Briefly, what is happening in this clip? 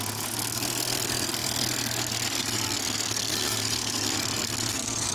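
Supermarine Spitfire IX's Rolls-Royce Merlin V12 running at low power as the fighter rolls out along the runway after landing, a steady engine note that grows louder as it comes nearer.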